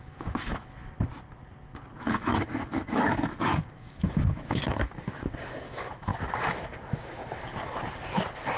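Cardboard shipping box being handled and opened: irregular scraping and tearing of tape and flaps with a few knocks, then brown packing paper rustling near the end.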